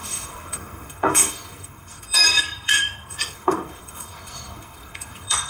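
Metal spoons clinking against bowls as two people eat: about five separate clinks, the loudest one about two seconds in ringing briefly.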